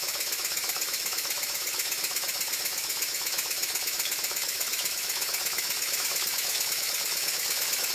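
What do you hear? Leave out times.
Stuart triple expansion model steam engine running on compressed air while being run in: its pistons, rods and valve gear clatter in a fast, even beat.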